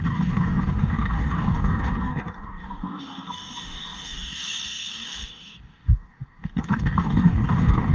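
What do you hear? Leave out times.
Scuba diver breathing through a regulator underwater: long bubbling rumbles of exhaled air alternate with shorter hissing inhalations, about four breaths.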